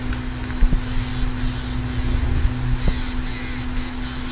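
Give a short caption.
Small handheld rotary tool with a thin cutting disc running at a steady pitch as it cuts through the thin metal shield cage on a phone logic board. High scratching hiss comes and goes as the disc bites into the metal.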